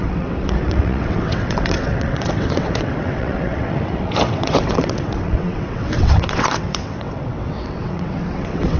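Household items being handled: plastic packaging crinkling, then clothes and small objects going into a fabric laundry basket, with a cluster of sharp clicks and knocks a little after halfway and one sharp knock about six and a half seconds in.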